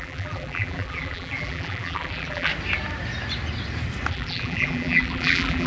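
Small birds chirping now and then in short high notes, over a low steady rumble that grows louder toward the end.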